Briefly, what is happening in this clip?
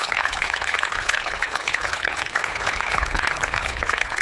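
A small audience applauding.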